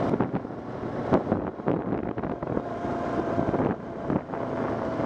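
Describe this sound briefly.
ATV engine running steadily while riding over a gravel track.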